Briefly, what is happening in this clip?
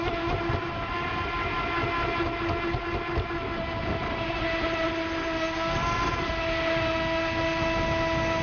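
AquaCraft MiniMono RC speed boat running under power, heard from a camera on its cowling: the electric motor and propeller make a steady whine over rough water rush.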